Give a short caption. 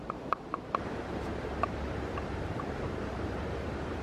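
Large knife chopping garlic on a wooden cutting board.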